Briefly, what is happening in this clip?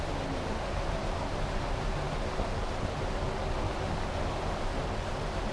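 Steady hiss and background noise of a gain-boosted 1951 field tape recording, with no singing or speech.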